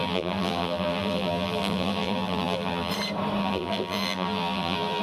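Electric fish-cutting band saw running with a steady hum as pangas fish is pushed through the blade, with two short, harsher rasps about three and four seconds in as the blade cuts through the fish.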